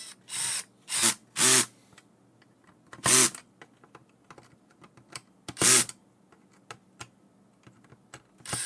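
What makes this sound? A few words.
cordless drill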